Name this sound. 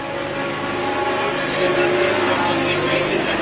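race car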